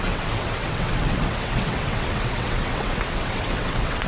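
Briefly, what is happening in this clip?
Heavy rain pouring steadily, a dense even hiss with fine drop ticks.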